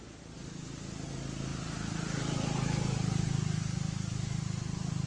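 A motor vehicle's engine passing by: a low, rapidly pulsing drone that grows louder from about half a second in, is loudest around two and a half to three and a half seconds in, then begins to fade.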